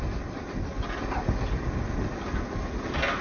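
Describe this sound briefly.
Steady low outdoor rumble of wind on the microphone and harbour background noise.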